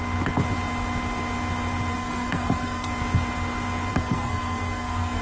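Computer mouse clicking, about five or six short, sharp clicks spread out over a few seconds, over a steady electrical hum with a few constant tones.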